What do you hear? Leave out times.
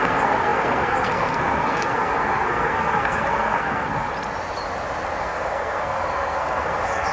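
Distant freight train rolling past, its wagons giving a steady noise with several held tones.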